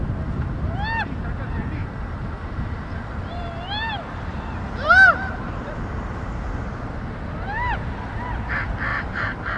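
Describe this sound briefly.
A bird calling.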